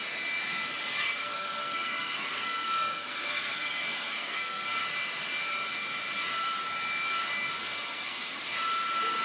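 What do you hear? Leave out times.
Small handheld battery-powered fan running steadily: a faint whir of air with a thin, high motor whine that wavers on and off.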